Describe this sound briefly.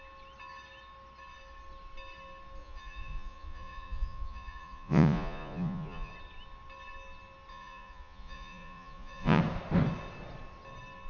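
Grade-crossing signal bell ringing steadily in a fast repeat.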